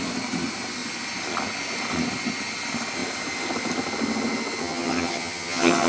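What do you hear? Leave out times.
Handheld drill spinning a plastic impeller mixer in a plastic bucket of Bora-Care and water: a steady motor whine over liquid churning.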